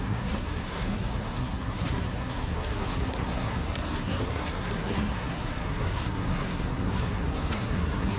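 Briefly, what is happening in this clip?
Steady wash of ocean surf and street traffic noise, with faint voices of passers-by and scattered footstep ticks.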